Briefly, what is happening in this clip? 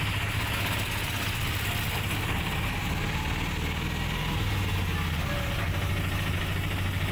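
Auto-rickshaw engine running steadily under way, heard from inside the open cabin as a constant low drone.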